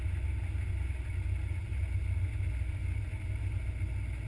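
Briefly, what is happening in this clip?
1977 Corvette's 350 small-block V8 running steadily while driving on the road.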